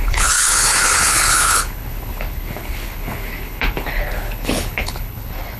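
An aerosol insecticide spray can hissing in one burst of about a second and a half, followed by two faint clicks.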